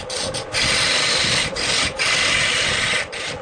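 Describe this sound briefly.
Electric wood lathe running with a steady motor hum while a hand-held turning tool scrapes and cuts the spinning wooden vase blank, a rasping, shaving sound.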